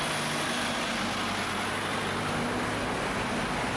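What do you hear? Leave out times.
Diesel engines of farm tractors running as they drive past one after another, a steady low engine drone that shifts in pitch as each tractor comes and goes.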